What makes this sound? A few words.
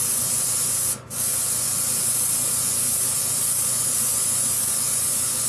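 airbrush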